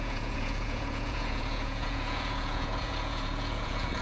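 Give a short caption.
Kubota KX080 excavator's diesel engine running.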